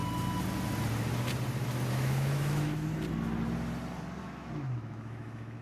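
A car engine speeding up, its pitch rising for a few seconds, then dropping about four and a half seconds in and holding steady before the sound fades out.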